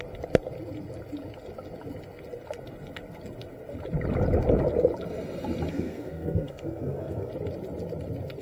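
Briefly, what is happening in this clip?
Scuba diver breathing through a regulator underwater.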